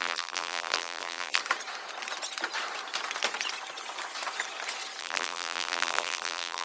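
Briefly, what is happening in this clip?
Platform tennis in play: scattered sharp clicks and scuffs from paddle strikes and footwork on the court, over a steady hiss.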